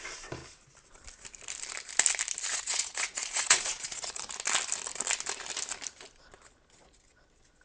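A trading-card pack's wrapper crinkling and tearing as it is opened and the cards are pulled out. The crinkling is busiest in the middle and dies down over the last few seconds.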